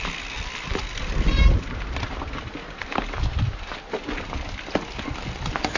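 Mountain bike rolling down a rough gravel and leaf-covered trail: steady tyre noise with the bike rattling and clicking over bumps, and a heavier thump with a brief squeak about one and a half seconds in.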